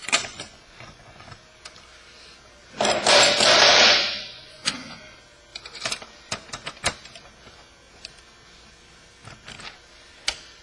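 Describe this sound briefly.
Scattered metallic clicks and taps of bolts and a hand tool being worked into the fuel cell's top plate while the bolts are started.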